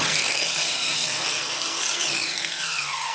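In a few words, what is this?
miter saw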